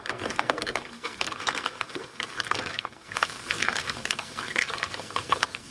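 Live mussels poured from a plastic bag into a plastic colander: the bag crinkles and the shells clatter against one another and the colander in a dense run of clicks, stopping abruptly near the end.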